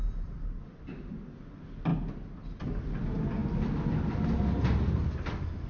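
Lift doors sliding, with a few clunks and then a low mechanical rumble lasting about three seconds.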